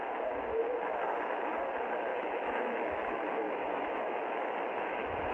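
Shortwave receiver in upper-sideband mode on 6.955 MHz giving a steady hiss of static, with a weak station faintly wavering under the noise.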